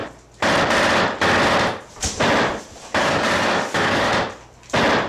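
Rapid automatic gunfire in several bursts of about half a second to a second each, like a submachine gun spraying rounds.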